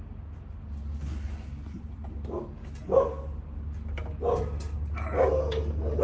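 A dog barking repeatedly, starting about two seconds in and getting louder, over a steady low hum.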